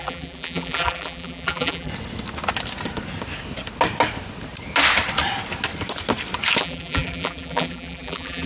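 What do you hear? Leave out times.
Machete chopping and splitting wood on a log: a string of sharp, irregular strikes in runs, with short pauses between them.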